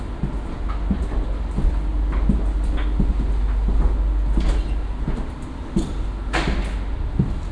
düsseldorf, data center - data center, walking
walk from the server area to exit, passing various security zones, including isolating devices and biometric scanners.